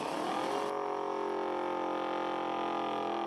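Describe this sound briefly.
Drag cars launching at full throttle.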